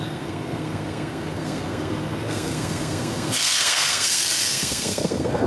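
A steady low mechanical hum. About three and a half seconds in, a loud hiss cuts in and lasts about a second and a half.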